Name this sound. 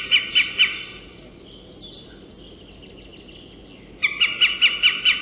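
bird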